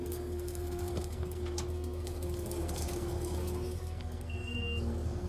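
Tracked skid steer's diesel engine running steadily with a constant whine over it. About four seconds in, a backup alarm starts beeping about once a second as the machine reverses.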